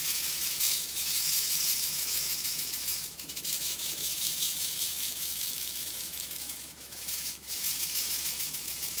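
Acrylic diamond painting drills shaken in a clear plastic grooved sorting tray: a continuous fine rattling hiss of many small beads sliding against the plastic, slowly fading. The shaking is what lines the drills up in rows along the tray's grooves.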